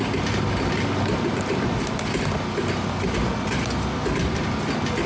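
Irregular metallic clicking and ticking from a 4L60E/4L65E transmission clutch drum being turned and rocked by hand on its hub. The clutch plate teeth catch on the splines while the drum is worked down to seat.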